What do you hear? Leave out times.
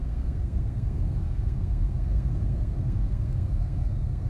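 Steady low rumble in the cockpit of an Airbus A380 taxiing, the engines at idle along with the cockpit's air and rolling noise.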